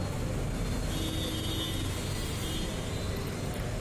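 Steady background noise with a low steady hum, with faint steady tones coming in about a second in and fading near the end.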